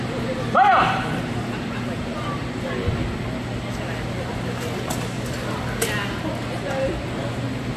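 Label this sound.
shout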